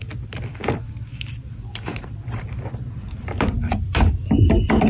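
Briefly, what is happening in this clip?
Clicks, knocks and rustling as a vacuum's power cord is handled and its plug pushed into a wall outlet.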